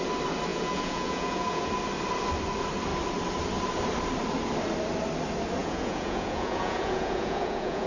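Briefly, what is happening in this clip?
MARTA rapid-transit train pulling out of the platform and accelerating away, its wheels rumbling on the rails.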